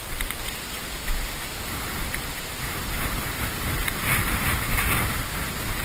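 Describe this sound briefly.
Wind noise on the microphone, with irregular crunches and rustles of footsteps through dry cut rapeseed stubble.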